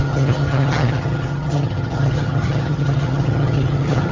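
Chamberlain garage door opener's motor running steadily as it lowers the door, a constant low hum with a faint high whine; the motor grinds the gear as it drives.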